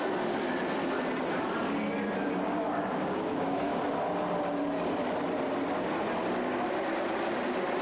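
A pack of dirt-track race trucks' engines running on the oval, several engines at once, their pitch rising and falling as they go around.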